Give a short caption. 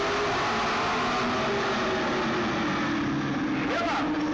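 A pack of late model stock cars racing on a paved oval, the engines loud and steady.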